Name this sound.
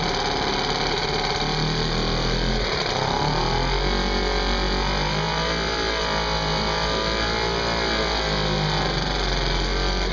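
outboard motor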